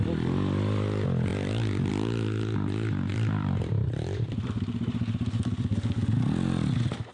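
MRF 140 TTR pit bike's small four-stroke single-cylinder engine revving up and down as it is ridden along a dirt trail, with some rattle. Cuts off abruptly near the end.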